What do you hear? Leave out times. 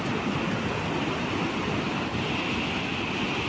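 A river in full flood, its fast muddy torrent giving a loud, steady rushing.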